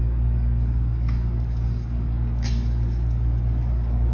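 A steady low hum from room machinery, with two brief faint rustles, about a second in and near the middle, as paper wrappers are pulled off drinking straws and the straws are put into glasses of iced tea.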